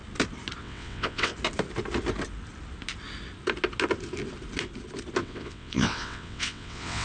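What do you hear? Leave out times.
Irregular light clicks and taps of a home-theatre unit's sheet-metal cover being worked at by hand to slide it off.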